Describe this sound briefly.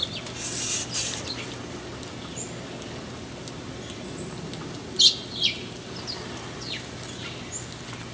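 Small songbirds at a winter seed feeder giving short, scattered chirps and call notes, a few at a time.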